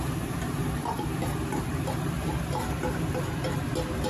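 Spoon knocking against a pan several times over a steady sizzle of potatoes, onions and peas frying, as poha is added and stirred in.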